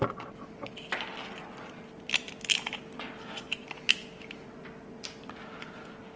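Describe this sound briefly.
Irregular clicks and knocks of hard plastic being handled as a small DC motor is worked out of a Lego Power Functions train motor's plastic housing.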